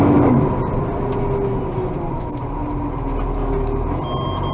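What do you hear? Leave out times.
Iveco truck's diesel engine running in the cab.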